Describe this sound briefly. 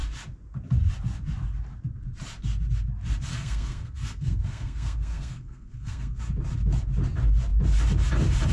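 Hands rubbing and pressing a covering sheet down onto a panel coated with contact adhesive: a run of short scuffing strokes.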